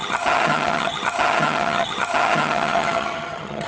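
Three loud hits of badminton rackets on a shuttlecock, about a second apart, during a rally, each ringing on in the echo of a large hall.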